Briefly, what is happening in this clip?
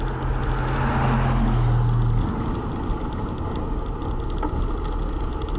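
Steady rush of riding a bicycle on asphalt, heard from a camera on the moving bike: wind on the microphone and tyre noise, with a few light clicks.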